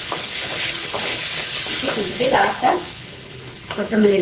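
Grated beetroot sizzling as it is stir-fried in a metal kadai, a wooden spatula stirring and scraping through it with a few light knocks against the pan. The sizzle is strongest in the first couple of seconds and then eases off.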